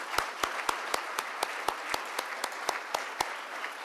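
Audience applauding, with one person clapping close to the microphone in a steady beat of about four claps a second that stops about three and a half seconds in; the rest of the applause thins out near the end.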